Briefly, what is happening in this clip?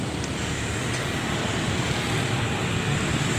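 Steady hum of distant road traffic, with no single event standing out.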